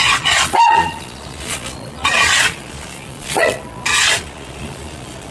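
Trowel scraping and scooping wet cement mortar against concrete in five or so separate rasping strokes, the loudest about half a second in.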